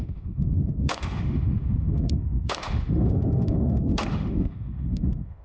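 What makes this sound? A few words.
pistol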